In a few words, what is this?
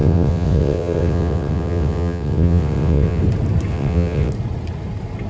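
thunder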